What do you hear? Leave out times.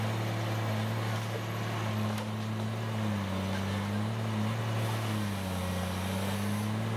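Tigercat LH845C tracked harvester's diesel engine running steadily, its pitch sagging several times as the hydraulics load it while the Logmax 9000 head grips and works a standing spruce.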